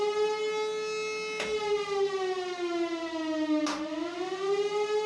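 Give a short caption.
Siemens-Schuckert E57 electric motor siren sounding an undulating warning wail: the pitch climbs, holds briefly at the top.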